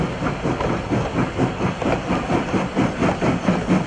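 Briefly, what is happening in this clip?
1906 Baldwin 4-8-0 steam locomotive No. 475 running past at close range with a fast, even rhythmic beat.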